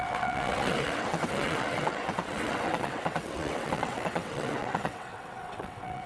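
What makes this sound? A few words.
diesel train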